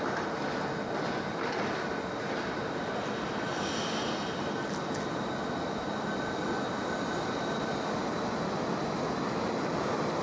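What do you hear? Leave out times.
A Southeastern Class 395 Javelin electric train approaches and runs past the platform.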